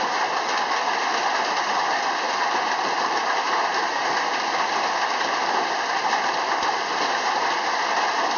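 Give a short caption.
Severe hailstorm: hailstones and rain pelting down steadily, a dense unbroken hiss with no let-up.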